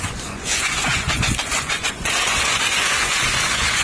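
Roasted tamarind beetles and chillies tumbling out of a wok onto lettuce leaves: a run of dry clicks and rattling, turning into a steady rustling about halfway through.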